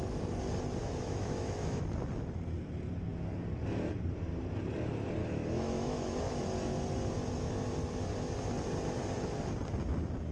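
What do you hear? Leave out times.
Crate late model dirt-track race car's V8 engine at racing speed, heard from inside the car. The engine note climbs in pitch under throttle.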